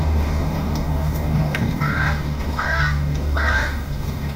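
A crow cawing three times in quick, even succession, faint, over a steady low hum.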